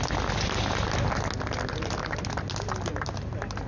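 Scattered clapping from a small golf gallery, irregular and thinning out towards the end.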